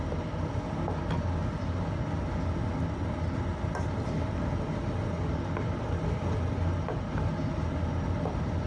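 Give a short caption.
Steady mechanical hum over the simmering sambal in a wok.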